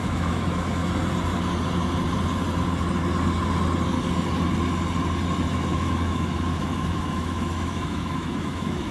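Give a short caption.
Kubota DC-105X rice combine harvester running steadily under load, its diesel engine droning with a steady high whine from the working machinery.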